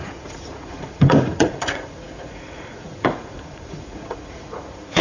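Handling clicks and knocks from the hard plastic case of an insulation resistance tester and its test leads: a few short sharp clicks, then a louder knock near the end.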